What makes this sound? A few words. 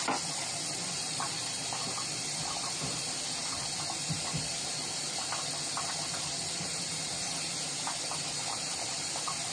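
water tap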